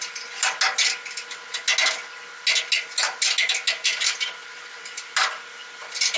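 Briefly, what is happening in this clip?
Hand ratchet wrench clicking in short quick runs, with scattered metal clinks, while bolts are worked loose on an old pickup's bed and frame.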